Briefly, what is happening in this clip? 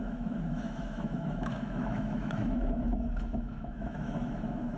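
Ice hockey play around the goal: a steady low rumble of rink noise, with several sharp clacks of sticks and puck.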